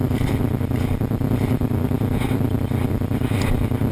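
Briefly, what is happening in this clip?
Steady low rumbling noise from a moving action camera's microphone, broken by a few sharp knocks.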